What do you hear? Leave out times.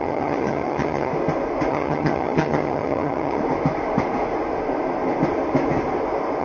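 Train rolling steadily along the rails: an even running noise with frequent, irregular clicks and knocks from the wheels and track.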